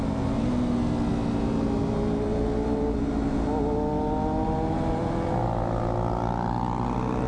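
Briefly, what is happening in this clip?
Yamaha R25's parallel-twin engine through a Proliner TR1R slip-on exhaust, running at a steady, fairly high pitch.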